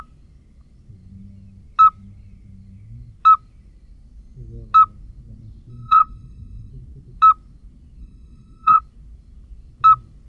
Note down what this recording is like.
Below two rubbish bins, we heard two small Common midwife toad. It's a small frog which makes repetitive tuu tuu tuu tuu. Without experience, you could think it's a Eurasian Scops Owl. But, below a rubbish bin, this could be a problem to find that kind of bird ! The midwife toad has extremely beautiful gold silver eyes. I put the recorder near the frogs, but unfortunately people is speaking at the entrance of the cemetery.